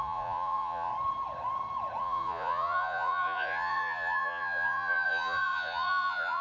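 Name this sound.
siren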